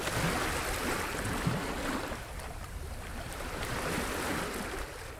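Waves and wind on a beach: a steady rushing surf noise that swells and eases, a little quieter near the end.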